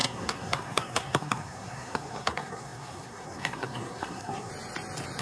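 Hammer tapping on steel truck-axle parts: a quick run of light metallic strikes, about five a second, then slower, irregular taps.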